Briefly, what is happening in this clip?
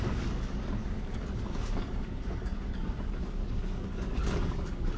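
Scania OmniCity city bus's five-cylinder diesel engine idling steadily, with a few brief louder mechanical sounds through it.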